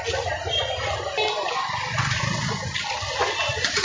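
Busy street ambience: a steady wash of crowd chatter and traffic noise, with a low rumble that swells about two seconds in.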